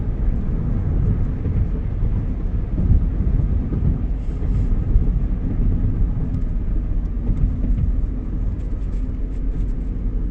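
Steady low rumble of a car driving along a highway, heard from inside the cabin: engine and tyre noise.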